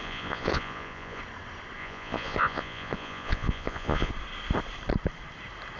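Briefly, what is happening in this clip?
Kiteboard riding through choppy sea.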